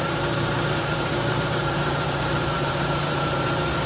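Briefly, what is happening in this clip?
A steady, unchanging engine-like hum with a few constant tones, as of an engine idling.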